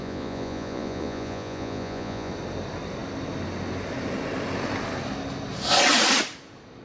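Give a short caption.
Firework rocket launching.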